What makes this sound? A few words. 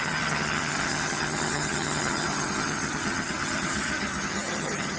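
bicycle engine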